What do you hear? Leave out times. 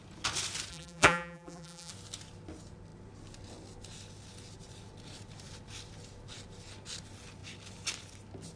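Scissors cutting through thin tracing paper: a run of irregular snips and paper rustles.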